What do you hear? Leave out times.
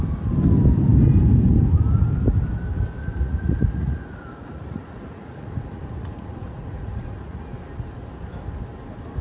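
Emergency vehicle siren wailing.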